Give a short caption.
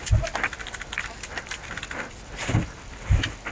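Irregular knocks, clicks and light rattles of gear and handling as a player moves about inside a wooden-walled camper trailer.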